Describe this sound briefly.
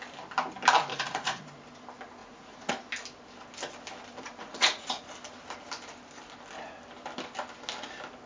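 Clear plastic clamshell food container being handled and pried open: irregular crackles, clicks and snaps of the thin rigid plastic.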